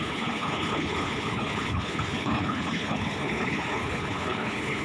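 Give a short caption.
Kobelco excavator diesel engine running under load as a Kobelco 380 crawls off a trailer on its steel tracks.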